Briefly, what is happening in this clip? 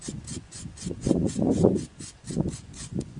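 Steel cleaver scraping along lemongrass stalks on a wooden chopping block: quick, repeated rasping strokes, with a few dull knocks of the blade or stalk on the block.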